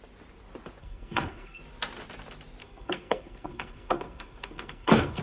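Footsteps and scattered knocks on a hard floor in a small room, irregularly spaced, with a louder thud near the end.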